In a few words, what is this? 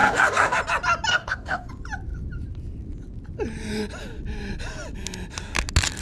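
thunder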